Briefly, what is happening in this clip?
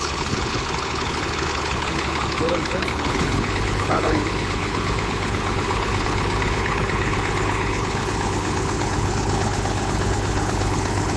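Komatsu PC200 excavator's turbocharged diesel engine starting on a newly fitted starter motor.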